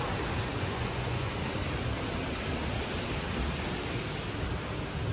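Steady rushing of running water from the log-flume ride, a loud even noise with a low rumble under it.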